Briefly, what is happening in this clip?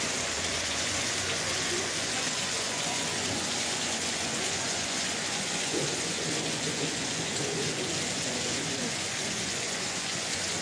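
Heavy hailstorm: hail and rain pouring down on a street in a dense, steady hiss.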